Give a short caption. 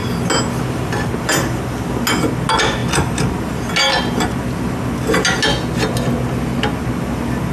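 A steel wrench clinking against a pulley bolt and the engine's metal bracket as it is fitted and turned.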